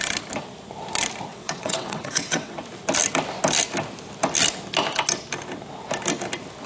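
Ratchet wrench clicking in short bursts, a stroke about every second, as the mounting bolts of a snowmobile's aluminum handlebar riser are tightened.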